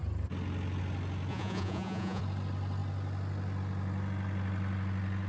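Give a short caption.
Engine idling steadily.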